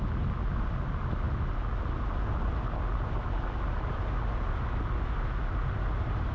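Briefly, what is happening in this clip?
A car driving: steady engine and road-tyre noise, a constant low rumble with hiss, with no change in pace.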